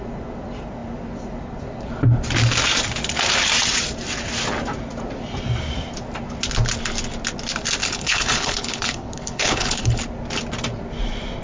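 Foil trading-card pack wrapper being torn open and crinkled by hand. It follows a light knock about one and a half seconds in, and a second spell of crinkling and tearing with a couple of sharp snaps comes later.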